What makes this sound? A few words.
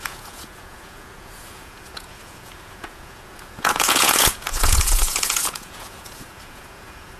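playing cards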